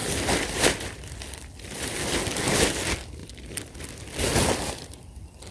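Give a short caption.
Thin plastic rubbish bag crinkling and rustling in irregular bursts as clothes and shoes are stuffed into it by hand.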